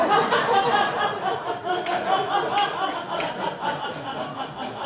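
A small group of people laughing together at the punchline of a joke, several voices overlapping in chuckles and laughter.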